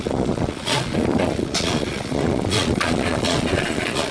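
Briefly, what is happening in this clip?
GWR 57xx pannier tank steam locomotive 7714 moving off.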